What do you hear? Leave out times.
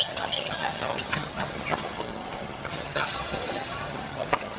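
Footballers' shouts carrying across the pitch in scattered bursts, with the occasional thud of the ball being kicked.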